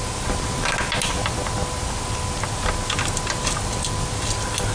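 Light metal clicks from the oil pickup and its bolt being fitted by hand into an engine's oil sump: a few clicks about a second in, then scattered faint ticks.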